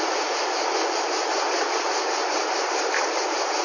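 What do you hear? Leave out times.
Wide, fast-flowing river rushing steadily over a shallow riffle and around rocks, with white water breaking at the surface.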